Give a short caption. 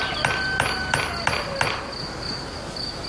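Scythe blade being peened with a hammer.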